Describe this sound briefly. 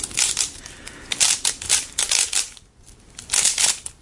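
MoYu Weilong V2 3x3 speedcube being turned fast by hand: rapid clicking of the plastic layers in quick clusters of turns, with brief pauses between them.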